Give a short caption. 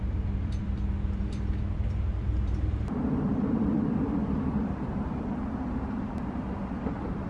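Pickup truck driving slowly with an aluminum open car trailer in tow: a steady low rumble of engine and road noise.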